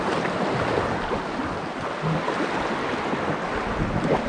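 Sea waves washing in steadily, with wind buffeting the microphone.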